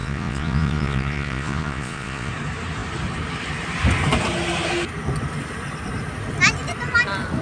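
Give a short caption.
Steady road and engine noise inside a car driving at highway speed.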